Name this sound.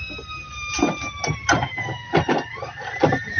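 siren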